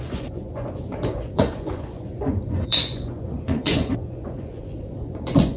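Handling noises from folding together an Oru Inlet kayak's plastic hull and fitting its parts: scattered light knocks and rustles, with two sharp clicks about two and a half and three and a half seconds in.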